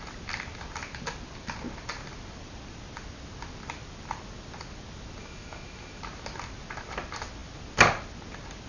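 Scattered light crinkles and clicks of a foil blind bag being handled and cut open with scissors, with one louder sharp click about seven and a half seconds in.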